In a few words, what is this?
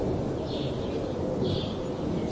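bird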